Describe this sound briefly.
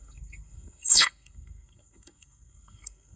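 Monkeys chewing and smacking on soft papaya, with faint wet clicks.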